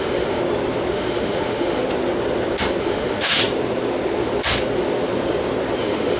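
Technics RS-M45 cassette deck's transport rewinding a tape, a steady whir, its idler freshly treated with rubber renewer. Three sharp clicks come a little under a second apart in the middle.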